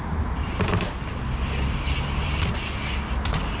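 Dirt jump bike's knobbly tyres rolling over block paving with a steady rush, broken by a few sharp knocks as the bike hops up and lands, the loudest about a second in and again past the middle.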